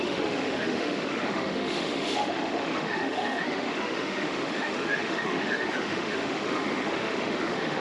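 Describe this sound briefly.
Ocean surf breaking and washing on the shore, a steady rush of noise.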